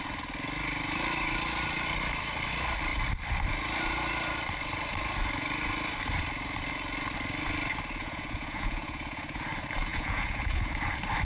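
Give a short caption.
Off-road dirt bike engine running as it is ridden along a rough woods trail, the throttle rising and falling. Frequent short knocks and clatter come from the bike jolting over the rough ground.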